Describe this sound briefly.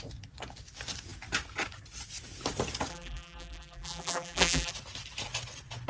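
Paper being handled, rustled and torn in short, irregular strokes, as in craft paper work on a journal cover.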